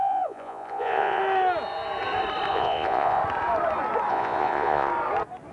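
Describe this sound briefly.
Football spectators in the stands talking and calling out over one another.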